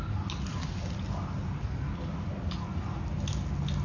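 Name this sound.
eating utensils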